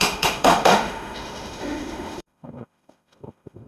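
Rapid hammer blows, about four a second, on a thick aluminum angle bracket fitted over a hardwood workbench leg. They stop about a second in, leaving only faint small knocks.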